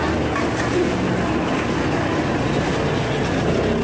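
Steady low rumble that grows louder about three and a half seconds in, with a couple of light taps of a spatula on a flat-top griddle.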